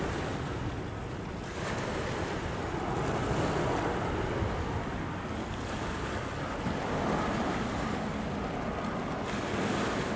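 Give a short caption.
Wind buffeting the microphone and surf washing on the shore.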